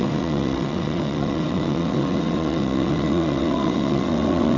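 Small motorbike engine running steadily while carrying a heavy load of boxes, with road noise underneath.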